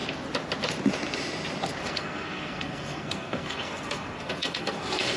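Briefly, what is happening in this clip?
Hands pressing a flexible trim strip into a caravan window frame's channel: scattered small clicks and rustles.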